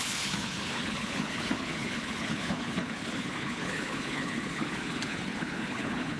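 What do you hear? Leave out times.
R68 subway train setting off, its motors whining upward in pitch as it picks up speed over a steady rumble and high ringing tones.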